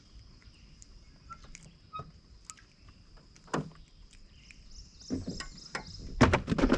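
Steady high insect drone with scattered small clicks from handling fish and tackle in a small boat. About five seconds in, a run of louder knocks and splashing builds as a bluegill is flung out of the boat.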